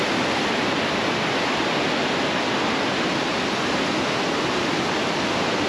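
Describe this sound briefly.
Steady rush of water pouring over a river dam's waterfall, an even, unbroken noise of falling water.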